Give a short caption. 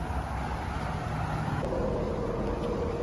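A motor vehicle's engine running with a low rumble.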